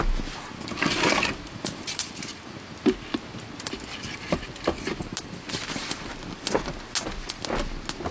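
Irregular light clicks and taps, with a short spell of rustling about half a second in.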